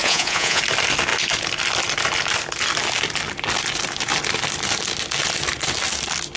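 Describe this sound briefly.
Clear plastic bags holding Gunpla kit runners rustling as they are handled and lifted out of the kit box, steady throughout with many sharp crackles.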